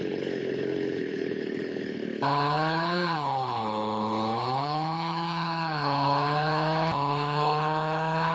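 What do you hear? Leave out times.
Chainsaw cutting into the base of a tree trunk.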